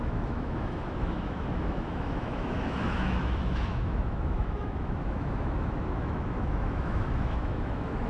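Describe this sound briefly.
A car driving through city traffic: steady engine and road noise with passing vehicles, and a short car-horn toot late on.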